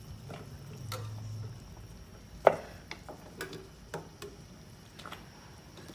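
Metal tongs clinking against a stainless steel stockpot and bowl as boiled pork pieces are lifted out and dropped into the bowl: scattered clinks and knocks, the loudest a little under two and a half seconds in.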